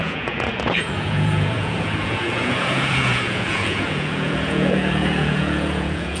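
A motor vehicle's engine running with a low, steady drone that shifts slightly in pitch, with one sharp click about half a second in.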